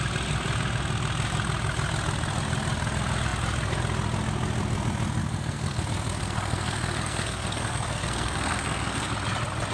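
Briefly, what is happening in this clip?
Class 37 diesel locomotive's English Electric V12 engine working hard at full power as it pulls away, growing steadily louder as it approaches.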